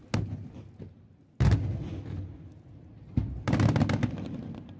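Aerial firework shells bursting: a boom, then the loudest one about one and a half seconds in, then another boom followed by a rapid cluster of reports with a short echoing tail.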